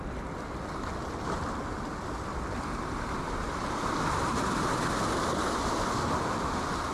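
Sea waves breaking and washing over shoreline rocks, a steady rush that swells a little about four seconds in.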